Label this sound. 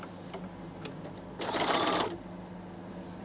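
sewing machine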